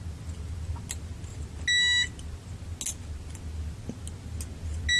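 ANENG Q1 multimeter's continuity buzzer beeping with a steady high tone, once briefly about two seconds in and again near the end, as the probe touches a coil that is shorted: the beep signals a short circuit. Two sharp clicks come in between.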